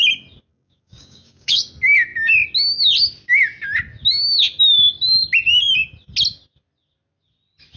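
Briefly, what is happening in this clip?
Oriental magpie-robin singing.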